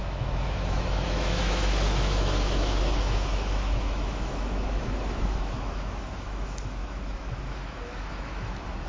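Semi-trailer truck passing close alongside in slow traffic: a rush of tyre and engine noise over a deep rumble that swells to its loudest about one and a half to two and a half seconds in, then fades away.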